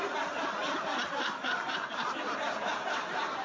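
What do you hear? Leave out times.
Many people laughing together at once, a deliberate group laugh on cue, with many voices overlapping.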